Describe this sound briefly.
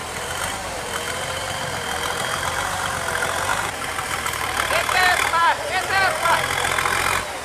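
Off-road 4x4's engine revving up and down under load as it crawls over rocks.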